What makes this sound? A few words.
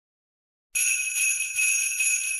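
sleigh bells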